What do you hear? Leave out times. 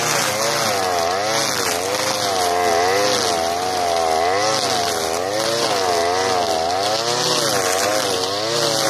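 Alpina Star 55DP two-stroke petrol brushcutter running at high revs while its 3 mm square nylon line cuts through tall grass.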